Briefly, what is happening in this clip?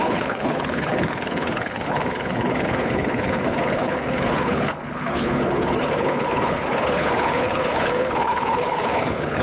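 Kubota KX71-3 mini excavator travelling on gravel: its three-cylinder diesel runs steadily under a steady whine, and the rubber tracks crunch and crackle over the stones.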